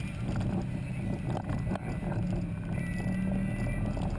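Polaris RZR XP side-by-side's engine running steadily as it drives a rough dirt trail, with a few sharp knocks about one and a half to two seconds in.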